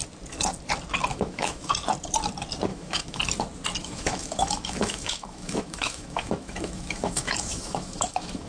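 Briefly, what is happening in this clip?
Close-miked mouth sounds of a person biting and chewing raw beef: a dense, continuous run of sharp smacks and clicks.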